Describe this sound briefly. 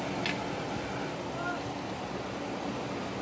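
Steady roar of a large commercial gas stove burner with a low hum, under a pan of braise cooking.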